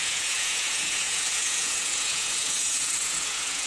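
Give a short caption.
A steady hiss.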